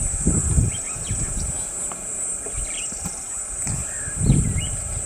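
Steady high-pitched drone of insects, with short faint chirps scattered through it. Low rumbles on the microphone about half a second in and again near the end are the loudest moments.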